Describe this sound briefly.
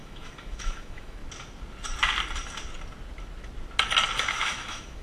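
Dillon SL900 progressive shotshell reloading press being cycled by hand.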